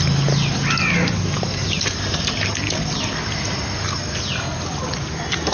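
Rural outdoor ambience: a steady high-pitched insect drone, with scattered short bird calls and chirps over it.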